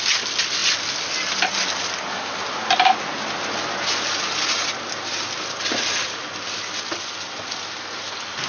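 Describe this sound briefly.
Crinkle-cut knife slicing guava on a wooden cutting board: repeated knife strokes knocking on the board.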